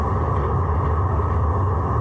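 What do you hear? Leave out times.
Steady low rumble and hum from a 1983 Siemens-Duewag U2 light rail car standing still, its onboard equipment running without change.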